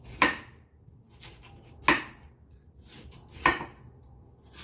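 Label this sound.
knife chopping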